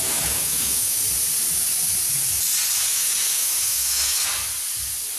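Air plasma cutter hissing steadily as it cuts through the steel of a smoker body, easing off a little for the last second or so.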